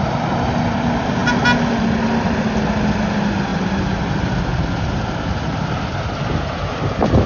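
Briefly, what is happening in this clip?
Diesel engines of heavily loaded semi trucks running on the road.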